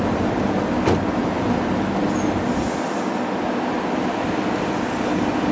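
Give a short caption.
Metro electric train running at a suburban railway station: a steady rumble.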